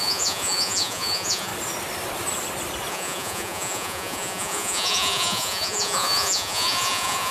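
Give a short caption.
Sheep bleating now and then.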